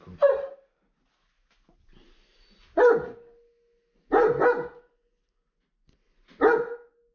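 German Shepherd barking: loud single barks a couple of seconds apart, with a quick double bark in the middle, five in all, each leaving a short ringing tail. They are excited alert barks at a visitor's arrival.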